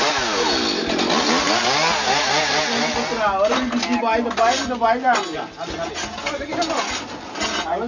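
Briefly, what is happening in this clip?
Gasoline chainsaw running and revving.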